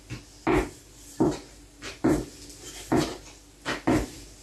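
Dull knocks of kitchen work with manty dough, coming regularly about once every 0.8 seconds.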